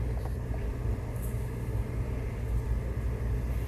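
A steady low rumble, with no voice over it.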